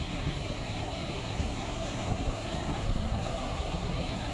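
Sea surf washing onto a sandy beach, with wind buffeting the microphone as a steady low rumble.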